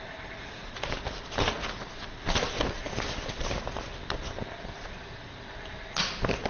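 Sheets of paper being handled and rustled, with a few short sharp clicks; the loudest click comes about five and a half seconds in.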